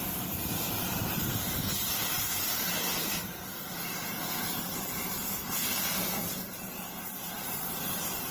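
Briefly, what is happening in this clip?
Gas heating torch flame hissing steadily as it heats the steel of a mooring winch's bearing housing, swelling louder in short surges a few times.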